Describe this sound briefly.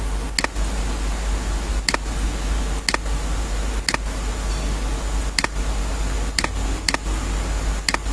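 Computer mouse button clicking.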